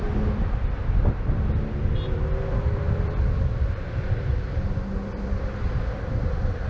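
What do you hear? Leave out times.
Road traffic passing on a multi-lane road, with wind rumbling on the microphone.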